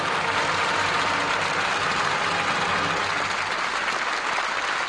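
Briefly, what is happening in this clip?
Studio audience applauding steadily at the curtain of a live radio drama, in an old broadcast recording.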